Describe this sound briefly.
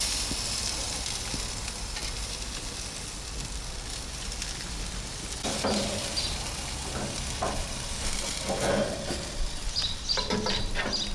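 Glazed pork ribs sizzling on a hot gas grill as they are basted, a steady crackling hiss.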